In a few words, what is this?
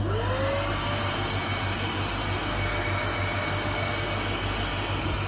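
vacuum cleaner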